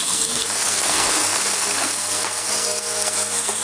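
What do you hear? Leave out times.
Bissell upright vacuum cleaner running over rugs, with crunchy debris crackling and rattling as it is sucked up through the brush roll.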